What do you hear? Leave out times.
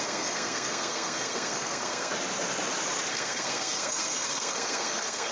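Passenger cars of a steam excursion train rolling past close by, a steady rumble and rush of wheels on rail.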